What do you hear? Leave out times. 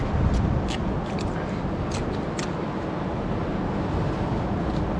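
Ocean surf washing over a rock shelf, a steady wash of noise, with scattered small clicks up close.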